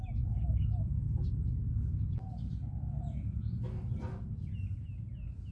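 Birds calling: short repeated chirps and calls, with a quick run of chirps near the end, over a steady low rumble.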